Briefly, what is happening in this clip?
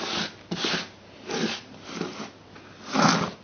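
Metal scraper blade scraping grit and dried ballast off a model railway baseboard, in spells of quick back-and-forth strokes with brief pauses between.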